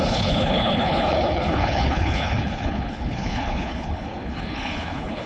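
Air Transat Airbus A321 jet engines at takeoff thrust as the airliner rotates, lifts off and climbs out: a loud, steady jet rumble that eases slightly over the last couple of seconds as it draws away.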